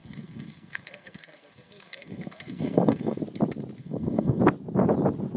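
Indistinct voices talking, growing louder from about two seconds in, with no words made out.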